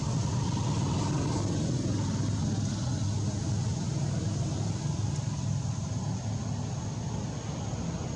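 Steady low rumbling background noise, with a faint, thin, high steady whine above it.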